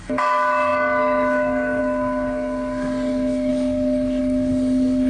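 A church bell hanging free from a crane hook, struck once about half a second in and left ringing: a long, sustained hum of several pitches at once that barely fades, swelling and easing slightly as it rings.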